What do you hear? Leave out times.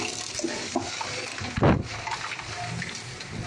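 A 20 HP multi-purpose shredder's toothed cutters chewing through a polyethylene plastic drum: the machine runs under an irregular run of cracking and grinding plastic.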